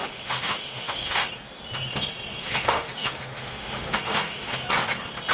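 Steel trowel scraping and tapping as mortar is pressed into the gap around a door frame: a string of short, irregular scrapes and knocks.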